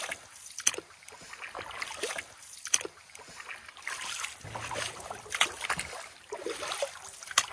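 Canoe paddles stroking through calm lake water: faint swishes and drips, with a short sharp splash or knock every second or two.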